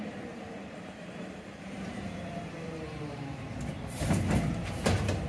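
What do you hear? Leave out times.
Mack LR garbage truck with a McNeilus Meridian body and Curotto Can arm.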